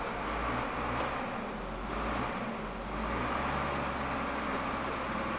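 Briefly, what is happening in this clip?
Heavy diesel engines running inside a metal shop building as farm machines are moved.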